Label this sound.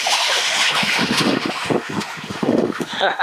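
geese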